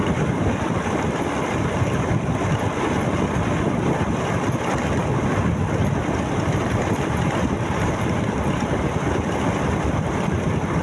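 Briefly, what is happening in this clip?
Onboard sound of a motorcycle underway: a steady, loud rush of wind and road noise with the engine running underneath.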